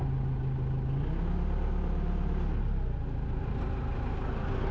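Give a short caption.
Old forklift engine started: a few clicks.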